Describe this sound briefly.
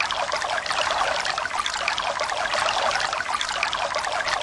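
Thin streams of water pouring into a leaking jar and dribbling out of it, a steady, unbroken trickle and splash.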